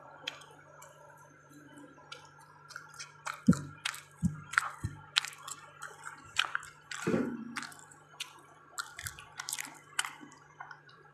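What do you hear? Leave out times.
Wet, smacking mouth sounds of someone chewing soft black forest cake.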